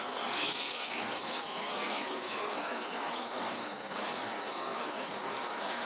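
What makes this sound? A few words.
insect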